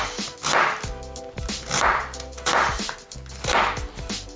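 A big kitchen knife thinly slicing white cabbage on a chopping board: six sharp cuts at a slow, uneven pace.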